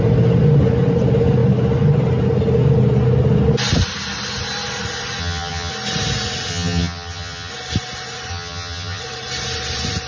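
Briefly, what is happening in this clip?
Angle grinder with an abrasive cutoff disc cutting into a steel workpiece held in a vise.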